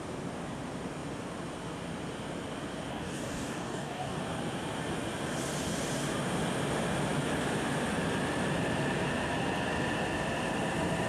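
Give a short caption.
JR West 225 series electric multiple unit pulling away from the platform.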